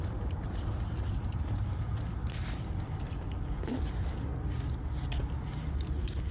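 Light metallic jingling and clinking, irregular and continuous, over a steady low rumble of handling and walking noise. A short squeak comes about three and a half seconds in.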